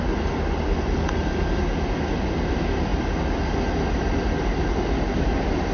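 NSW 42 class diesel-electric locomotive's EMD two-stroke V16 engine running steadily, a low, even engine sound as the locomotive moves slowly along the platform.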